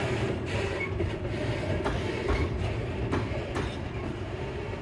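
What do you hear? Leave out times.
Freight train wagons rolling past at low speed, their wheels knocking irregularly over the rail joints.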